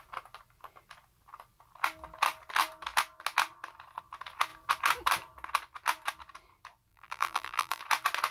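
Dials of a Lingao Rubik's Clock being turned by thumb, giving quick runs of small plastic clicks in three spells, with a little spring noise ringing faintly under them. The dials are a bit locky and catch as they turn.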